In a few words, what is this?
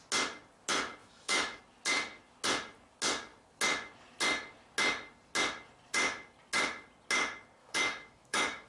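hammer on anvil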